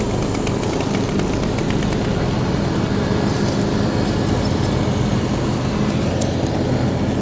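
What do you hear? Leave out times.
Gas string trimmer's small engine idling steadily at an even, unchanging speed.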